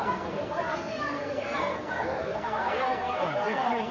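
Crowd chatter: many people talking at once in overlapping voices, with no single speaker standing out, at a steady level.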